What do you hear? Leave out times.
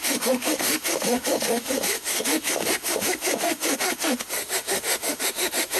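Hand saw cutting through a tree branch in quick, even back-and-forth strokes.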